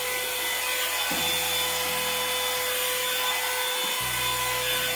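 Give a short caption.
Revlon One-Step hair dryer brush blowing on its high setting: a steady rush of air with a constant motor whine, as the brush is pulled through the hair.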